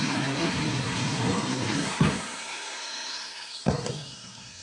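An electric power tool's motor running steadily, then switched off about two seconds in and winding down, its whine falling in pitch as it slows. There is a sharp knock as it is switched off and another near four seconds.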